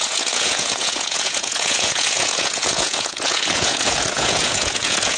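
Plastic packaging of diamond painting drills crinkling as the bag is opened and the small bags of drills inside are handled, a continuous run of crackles.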